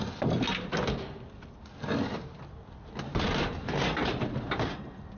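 A Camp Chef portable propane camp oven being handled: its metal body and lid knock, rattle and shift. There are several sharp knocks in the first second, and a denser run of rattling and scraping from about three and a half to five seconds in.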